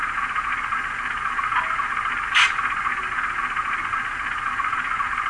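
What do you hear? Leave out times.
ESU LokSound Select decoder playing a GE FDL diesel idling through the small speaker of a stationary HO-scale GE U20C model locomotive, a steady thin, hissy engine sound with no deep bass.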